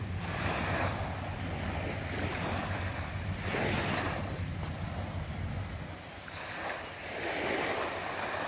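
Small waves washing up onto a sandy beach, three surges a few seconds apart, with wind rumbling on the microphone.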